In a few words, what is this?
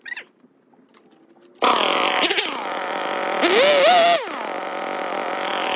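chainsaw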